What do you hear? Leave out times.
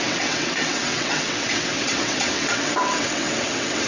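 Pasta and fried vegetables sizzling in a pan while being stirred, with a steady hiss and light clicks of the utensil against the pan.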